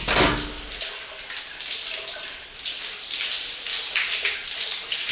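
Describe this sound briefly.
Backpack being handled: a faint rustle and hiss.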